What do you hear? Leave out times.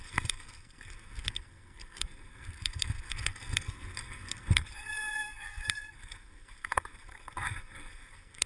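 Electric mountain bike running fast down a dirt forest singletrack: a steady low rumble of wind on the microphone and tyres on dirt, broken by frequent clicks, knocks and rattles as the bike hits bumps.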